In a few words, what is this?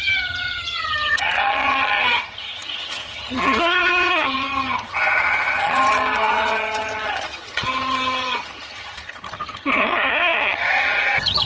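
farm animals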